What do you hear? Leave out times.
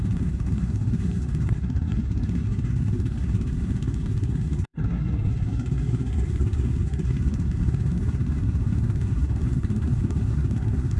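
Motorized outrigger boat's engine running steadily at cruising speed, heard from on board.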